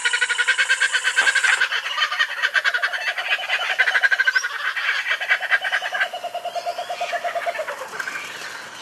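Birds calling in a fast, rhythmic chattering series that lasts about nine seconds, with more than one voice overlapping. Near the end a steady motor-like drone takes over.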